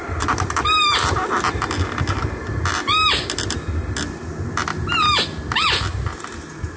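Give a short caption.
Roe deer fiep calls.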